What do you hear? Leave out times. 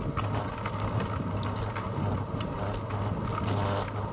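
Bicycle riding over asphalt, heard through a handlebar-mounted GoPro Hero 2 in its housing: a steady low rumble of wind and road vibration, with scattered knocks from bumps in the road.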